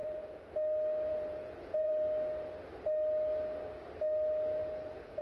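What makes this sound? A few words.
level crossing bell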